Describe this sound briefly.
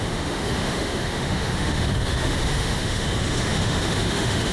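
Big ocean waves crashing against a rocky point, a continuous surf noise that swells and eases as each wave breaks and washes back through the rocks.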